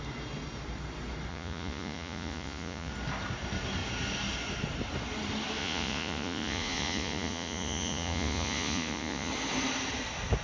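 Thameslink Class 700 electric multiple unit pulling away from the platform. The traction motors give a whine of several tones over the rumble of the wheels, and the whine climbs in steps as the train gathers speed.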